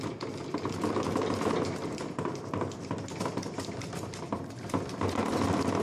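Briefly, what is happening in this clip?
Hand-cranked water pump being turned fast.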